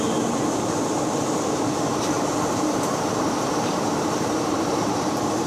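Steady cabin noise of an airliner in flight: the engines and the rush of air, even and unbroken, with a low steady hum under it.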